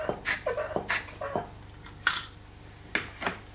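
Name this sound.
handled objects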